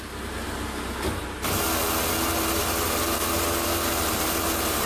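A 1994 Honda CRX VTi's electric roof mechanism running as it lowers the hard-top roof panel back onto the car. The motor starts about one and a half seconds in, runs steadily with a held hum, and cuts off suddenly near the end.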